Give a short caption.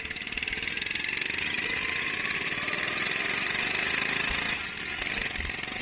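Racing lawn tractor's Briggs & Stratton Vanguard engine running hard at racing speed, heard close up from the machine itself.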